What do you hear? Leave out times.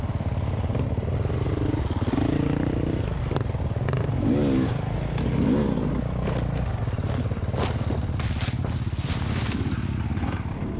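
Two-stroke engine of a Beta 300 enduro motorcycle being ridden, revving up and down with the throttle.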